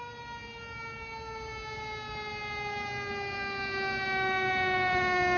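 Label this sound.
siren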